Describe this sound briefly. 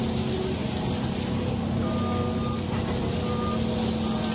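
Skid steer forestry mulcher's diesel engine running steadily under load as it works through brush.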